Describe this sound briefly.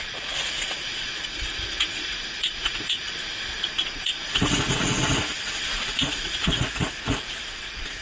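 A string of sharp clicks from a long-reach lighter's igniter, over a faint steady hiss.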